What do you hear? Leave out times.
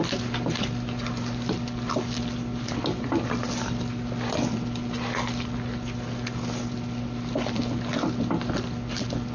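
A spatula stirring a thick, gooey batter in a stainless steel mixing bowl: faint, irregular taps, scrapes and squishes, over a steady low hum.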